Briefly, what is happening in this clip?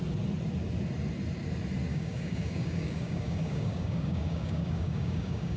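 Transilien double-deck commuter train arriving at the platform, a steady loud rumble of wheels on rails as the carriages run past.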